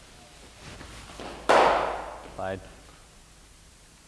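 Cricket bat striking a ball in an indoor practice net: one sharp crack a little under two seconds in, trailing off in the hall's echo. A short vocal sound follows soon after.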